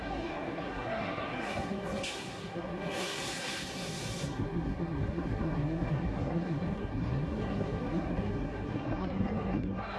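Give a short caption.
ALCO-type diesel locomotives, one idling close by and one approaching, running with a steady low drone.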